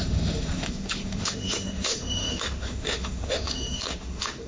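Close-miked chewing of a mouthful of rice and curry: a run of sharp, irregular wet mouth clicks and smacks, with a bite into a raw green chili about three and a half seconds in. A steady low hum runs underneath.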